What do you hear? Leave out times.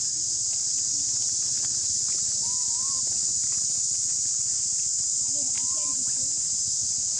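Loud, steady high-pitched insect chorus drowning the scene, with a few short rising-and-falling calls and indistinct voices underneath.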